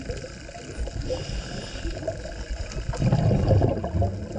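Underwater sound of a pod of Hawaiian spinner dolphins vocalizing: a dense crackle of clicks and grunts with faint whistles above it. About three seconds in, a louder low rushing swell lasts about a second.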